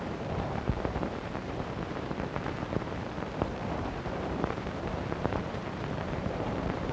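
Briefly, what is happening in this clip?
Steady crackling hiss with scattered sharp pops.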